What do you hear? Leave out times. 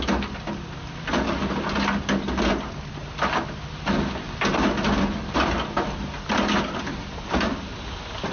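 Heavy earth-moving machinery at work.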